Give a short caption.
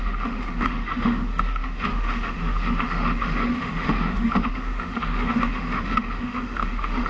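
Laser sailing dinghy slicing through choppy water at speed in a strong wind: a steady loud rush of water along the hull, with spray splashing over the bow and wind buffeting the microphone.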